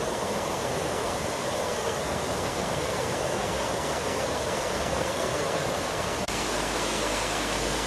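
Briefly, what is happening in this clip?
Rushing water of the upper Yubetsu River, a mountain stream running over rocks, heard as a steady hiss.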